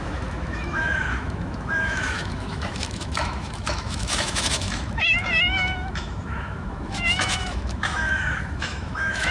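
A tortoiseshell-tabby cat meowing repeatedly, about six short meows. The loudest comes about five and a half seconds in, with a wavering pitch.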